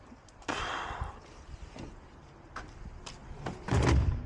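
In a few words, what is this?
pressure washer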